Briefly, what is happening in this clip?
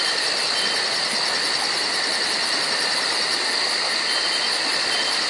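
Chorus of night insects, like crickets: a steady high-pitched trill.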